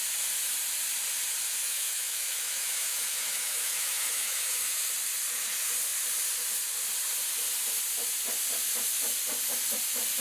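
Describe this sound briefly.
Narrow-gauge double Fairlie steam locomotive hissing loudly and steadily, blowing off steam at its safety valves and cylinder drain cocks.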